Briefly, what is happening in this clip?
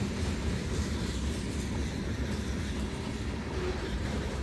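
Lake State Railway freight cars rolling past close by: a steady, continuous rumble of steel wheels on rail.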